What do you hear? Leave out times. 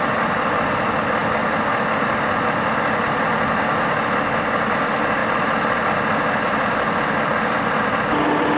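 Heavy recovery vehicle's diesel engine running steadily at idle.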